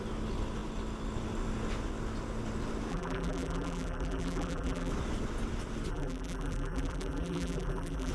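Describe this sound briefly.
Yamaha motorcycle cruising at a steady highway speed of about 100 km/h, heard from the rider's position: the engine running at constant throttle under a loud, steady rush of wind and road noise.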